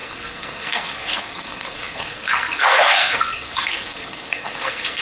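Bathwater splashing briefly about three seconds in as the bather lifts her arms out of the tub. Under it runs an insect's high, steady trill, which stops near the end.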